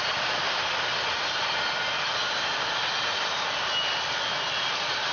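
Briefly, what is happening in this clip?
Covered hopper cars of a grain train rolling past, a steady even noise of steel wheels running on the rails.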